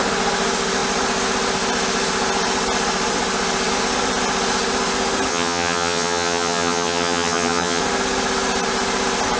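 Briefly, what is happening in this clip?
Abrasive blasting in a sandblast cabinet: a steady hiss from the blast nozzle over a steady hum.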